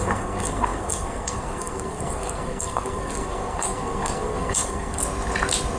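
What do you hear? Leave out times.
Close-miked eating sounds of a person eating rice and curry by hand: wet chewing and soft, sticky clicks from mouth and fingers, coming irregularly.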